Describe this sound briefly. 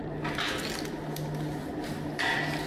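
A steady low mechanical hum.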